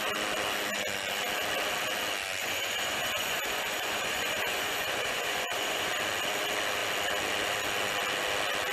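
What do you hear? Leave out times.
Hammer drill turning a 4-inch core bit dry through a concrete curb: a steady, loud running with a high whine.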